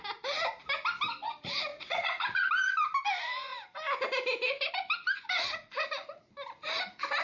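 A young girl laughing in rapid, high-pitched bursts, almost without pause.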